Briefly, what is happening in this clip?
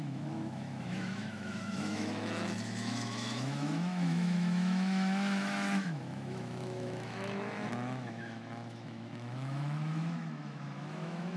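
A small hatchback race car's engine revving hard as it laps a tight circuit. The pitch climbs through each gear, drops sharply at each shift or lift, and climbs again, over and over.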